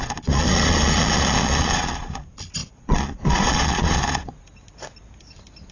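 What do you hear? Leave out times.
Tamiya Grasshopper RC buggy's electric motor and gear drive whining under throttle, heard from a camera riding on the car, with the tyres rolling over rough pavement.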